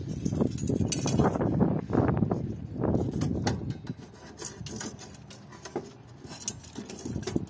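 Kitchen clatter: utensils and dishes clinking and knocking, busy in the first half and sparser after.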